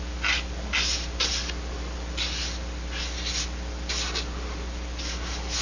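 A large brush dragging oil paint across paper in a series of short, soft swishing strokes, over a faint steady hum.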